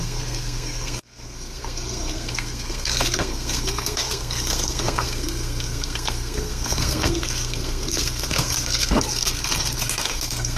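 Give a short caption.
Cardboard box being slit open along its packing tape.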